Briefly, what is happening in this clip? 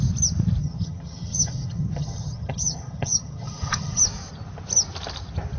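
Citrine wagtail calling.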